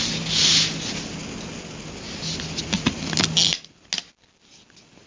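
Hands handling a cardboard and plastic disc package: two soft swishes of hand sliding over card, then a quick run of clicks and taps, the last one the loudest, after which the sound cuts out.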